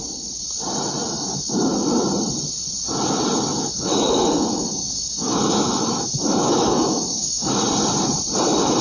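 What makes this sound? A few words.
breathing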